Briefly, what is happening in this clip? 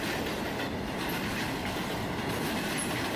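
A freight train's autorack and double-stack container cars rolling past: steel wheels running on the rails in a steady, loud rumble, with clicking as the wheels cross rail joints.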